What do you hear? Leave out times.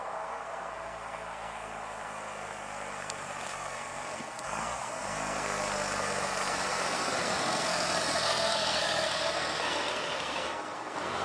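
Vintage double-decker buses' diesel engines running as the buses drive by one after another.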